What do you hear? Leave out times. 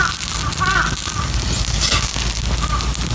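Wood fire crackling under a wire grill, with scattered sharp clicks and pops. Crows caw faintly in several short series of repeated calls.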